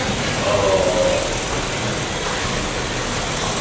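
Steady, even room noise throughout, with a voice speaking briefly from about half a second to one and a half seconds in.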